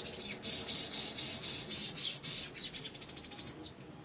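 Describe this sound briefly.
Male sunbird (sogon) singing in a cage: long runs of rapid, high-pitched chirps and trills in several bursts, with short pauses between them.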